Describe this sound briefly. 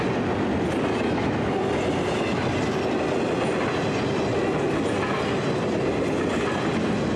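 Double-stack intermodal freight train rolling past at close range: a steady, loud rolling noise of steel wheels on rail from the passing well cars, with a steady hum running under it.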